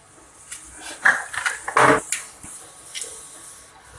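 Mustard and cumin seeds sizzling in hot oil in a pan: a faint hiss with a few sharp pops, the loudest about two seconds in.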